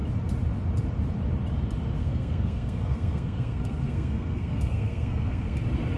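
Cabin noise of a Nozomi shinkansen running at speed: a steady low rumble from the train on the track, heard from inside the car, with a few faint light clicks.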